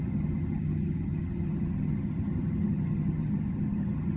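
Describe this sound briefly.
Steady low drone of a river towboat's diesel engines as it pushes a string of loaded barges, with a constant low hum and no change in pitch.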